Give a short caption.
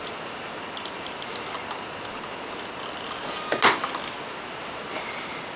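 A plastic ball link pressed by hand onto its metal link ball.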